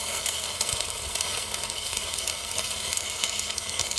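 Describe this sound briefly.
Stick-welding arc of a Chem-Weld 7100 rutile-basic electrode (2.5 mm) burning steadily with a continuous crackling sizzle, struck and run through oily sludge on contaminated steel. The arc holds stable along the run.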